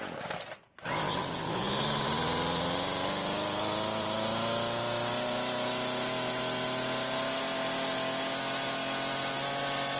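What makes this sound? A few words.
string trimmer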